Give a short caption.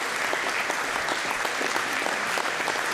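An audience applauding: many hands clapping densely and at a steady level.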